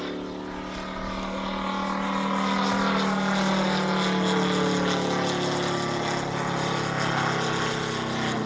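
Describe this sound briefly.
Engine and propeller of a radio-controlled scale Let Z-37 Čmelák agricultural plane in flight, its note swelling and fading as it turns.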